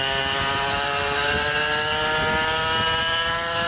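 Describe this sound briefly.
GoPed GSR 46R scooter's two-stroke engine at high revs, a buzzing whine that climbs slowly in pitch as the scooter accelerates.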